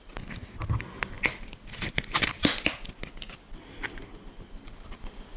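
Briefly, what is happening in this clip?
Close-miked chewing and biting of gummy candies.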